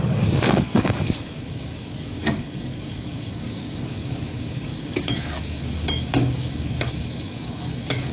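Mini gulab jamun balls deep-frying in oil: a steady sizzle with a scattering of sharp metallic clinks against the pan, the loudest about half a second in and about two-thirds of the way through.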